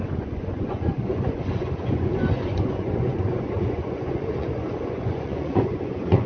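Passenger train running along the track, heard from the coach's open doorway: a steady rumble with a few sharp knocks of the wheels and couplings.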